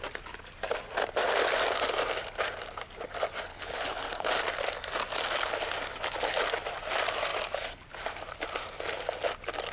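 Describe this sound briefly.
Paper crinkling and rustling in long stretches as a sheet is pressed and folded into a cooking pot.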